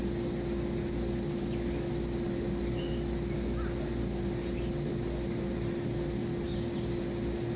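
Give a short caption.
A steady mechanical drone with one unchanging pitch over a low rumble, with a few faint, short bird calls scattered over it.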